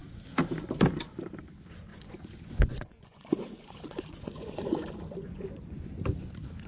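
Scattered knocks and clatter in a small jon boat as the landing net is grabbed and handled to land a hooked bass. One sharp knock about two and a half seconds in is the loudest, with softer rustling between the knocks.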